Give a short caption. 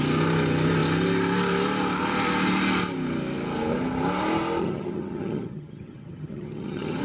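Mud-racing pickup truck's engine revving hard as it drives through mud, its pitch sweeping up and down with the throttle.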